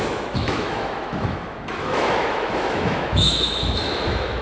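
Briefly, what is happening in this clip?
Squash rally: the ball knocks sharply again and again off rackets and the walls, each knock ringing in the enclosed court, while rubber-soled court shoes give several short high squeaks on the wooden floor.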